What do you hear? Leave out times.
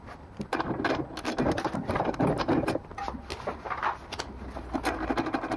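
A socket wrench being fitted onto and turning out a two-stroke blower engine's spark plug: scattered metal clinks and knocks.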